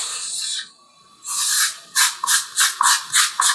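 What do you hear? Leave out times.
Felt-tip marker scratching across flip-chart paper.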